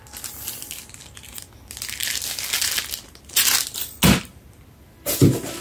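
Cardboard box and polystyrene foam packing being handled: faint scraping and rustling, with a few short bursts and one sharp knock about four seconds in.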